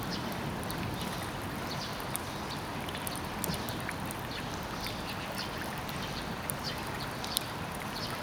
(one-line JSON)
{"title": "대한민국 서울특별시 서초구 양재동 126-1 :Yangjaecheon, Summer, Underpass Sewage - Yangjaecheon, Summer, Underpass Sewage", "date": "2019-07-27 14:40:00", "description": "A recording at Yangjaecheon stream underpass.\nbirds chirping, rain gutter sound\n여름 비온뒤 양재천 굴다리, 새소리, 빗물받이", "latitude": "37.48", "longitude": "127.04", "altitude": "21", "timezone": "Asia/Seoul"}